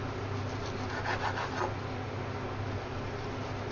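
Knife cutting fried bacon into small pieces on a cutting board: a few short scraping strokes about one and a half seconds in.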